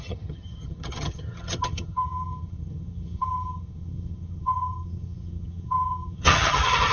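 Nissan 300ZX's dashboard warning chime with the ignition on: four short ringing tones about a second and a quarter apart, over a low steady hum, after a few clicks. A loud burst of noise comes near the end.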